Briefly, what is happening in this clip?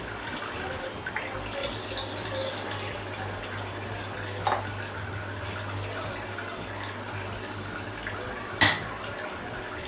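Steel tumbler knocked against a wooden chopping board to turn out a steamed cake.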